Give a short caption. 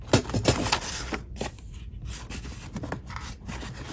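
Knitting-machine packaging being handled: polystyrene foam inserts and cardboard rubbing and scraping irregularly, with paper rustling and a few sharp clicks and knocks.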